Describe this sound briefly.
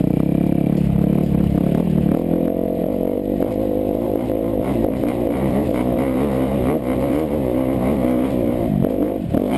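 Dirt bike engine revving up and down under load as it climbs a steep, rough trail, with occasional sharp knocks from the bike over the ground.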